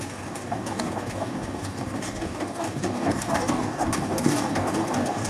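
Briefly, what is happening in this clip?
Caterpillar 329D excavator running with a screening bucket turning on its arm, sifting soil, with a steady rattle and clatter of earth and stones falling through.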